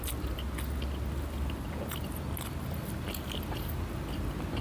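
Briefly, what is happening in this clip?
Close-miked chewing and mouth sounds of people eating grilled chicken by hand, with many small wet clicks and crunches scattered through, over a steady low rumble.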